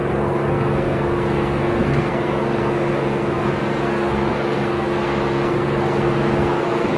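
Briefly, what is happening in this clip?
Commercial fishing boat's diesel engine running steadily as it motors past, a low drone made of several steady tones.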